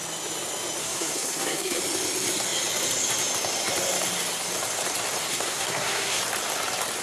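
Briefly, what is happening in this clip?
Model train running along layout track, a steady rolling and clicking of wheels on rail.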